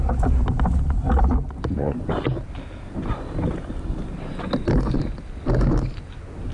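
Wind buffeting the microphone in an uneven low rumble, with irregular knocks and bumps from the body-worn camera being carried while walking; two louder thumps about four and a half and five and a half seconds in.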